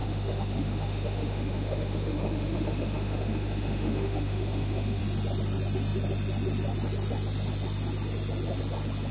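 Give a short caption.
Aquarium pump humming steadily, with a constant bubbling wash of moving water.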